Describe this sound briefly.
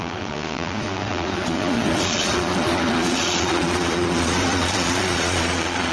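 EF81 electric locomotive hauling a rake of 12-series passenger coaches past at close range.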